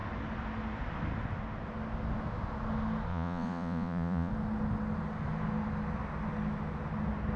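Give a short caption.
Steady road traffic noise from cars passing on a multi-lane road, a continuous hum with a low drone.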